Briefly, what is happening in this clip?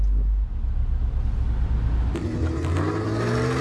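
Engine and road noise heard inside a moving vehicle's cabin, steady and low.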